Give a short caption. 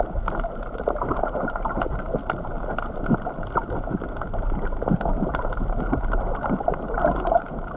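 Muffled underwater wash of moving water, with many faint clicks and crackles throughout.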